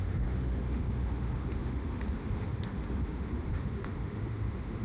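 Steady rain pattering, with a few light taps of cutlery on dishes.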